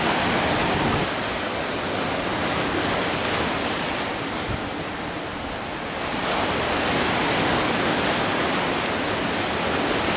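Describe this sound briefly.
Sea surf breaking and washing over a sandy, rocky shore.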